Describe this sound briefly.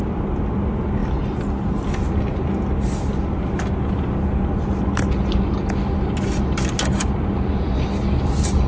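Steady engine and road noise heard from inside a vehicle driving on a paved road.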